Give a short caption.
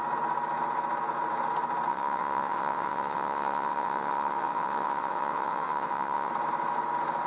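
Bridgeport M-head milling machine running steadily with a high whine while its hand-ground fly cutter cuts a groove along an aluminium workpiece.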